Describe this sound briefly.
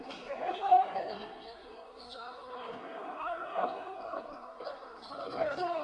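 Basketball game sounds in a large echoing arena: the ball bouncing on the hardwood, short squeaks and knocks of play, and voices calling out on the court.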